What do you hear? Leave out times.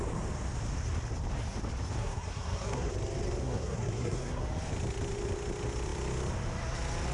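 Four-stroke kart engine running hard at high revs on track, its steady pitch dipping and breaking off briefly several times as the driver comes off the throttle, over a heavy low rumble.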